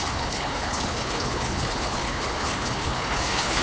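Steady sizzle of baby king oyster mushrooms and ginger-garlic-onion paste frying in margarine and oil in a clay pot, while a thin stream of vegetarian oyster sauce is poured in.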